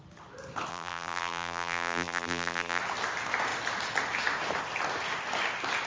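Church congregation applauding at the close of a sermon, the clapping starting about a second in and continuing steadily.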